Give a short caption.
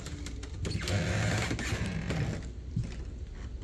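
Scattered clicks and knocks of movement in a quiet room.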